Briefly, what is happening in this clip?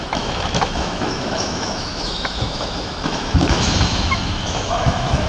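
Indoor court game: shoes squeaking on the floor and a ball thudding, over a background of voices in a large hall.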